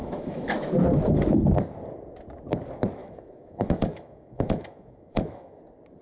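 Dry brush and gear rustling and knocking as a hunter shifts inside a leafy duck blind. This is followed by about nine short, sharp clicks and taps spread over a few seconds.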